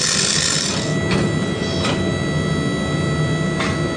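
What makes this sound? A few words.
angle grinder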